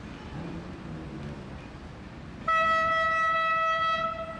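Railcar's horn: one steady, single-pitched blast of about two seconds that starts suddenly about two and a half seconds in and fades out near the end, over a low rumble.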